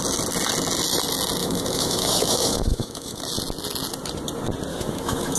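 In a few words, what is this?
transfer paper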